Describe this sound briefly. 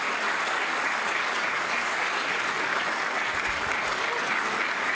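Audience applauding steadily.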